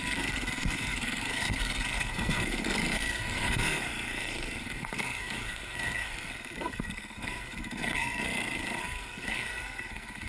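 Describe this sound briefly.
Single-cylinder off-road motorcycle engine running and revving as the bike climbs a rough, rocky dirt trail, with frequent knocks and rattles from the bike over the ruts.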